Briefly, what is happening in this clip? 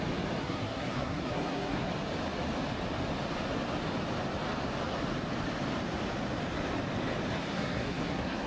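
Steady noise of ocean surf, with wind rushing over the microphone.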